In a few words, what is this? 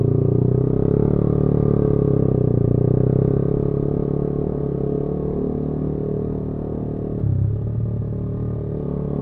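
motorcycle engine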